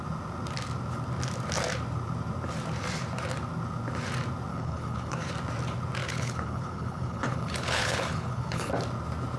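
Hands turning a paper instant-noodle bowl, giving short scratchy rubbing and crinkling sounds every second or two, over a steady low background hum.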